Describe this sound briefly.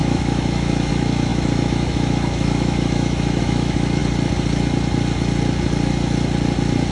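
Open-frame portable generator's small engine running steadily at a constant speed.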